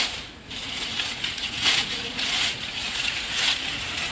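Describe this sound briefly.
Lemongrass stalks and their dry leaves rustling and crackling as a clump is grabbed and pulled by hand, with scattered sharp snaps.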